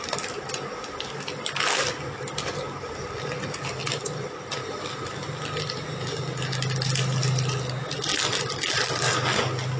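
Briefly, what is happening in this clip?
Plastic wrapper of a processed cheese slice crinkling and crackling as it is peeled open.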